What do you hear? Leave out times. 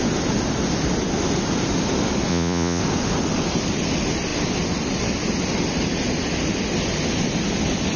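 Loud, steady rush of Niagara's Bridal Veil Falls pouring down onto the rocks at the Cave of the Winds.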